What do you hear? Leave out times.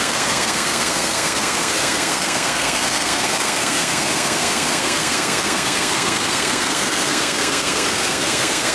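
Steady, even rush of Amicalola Falls, the waterfall's water pouring down.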